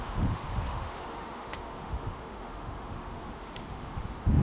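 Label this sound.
tackle box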